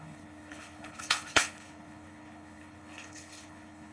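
Airsoft pistol being handled: a few faint ticks, then two sharp clicks about a third of a second apart a little over a second in.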